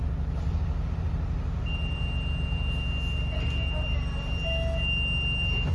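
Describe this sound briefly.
Alexander Dennis Enviro500 double-decker bus heard from the upper deck.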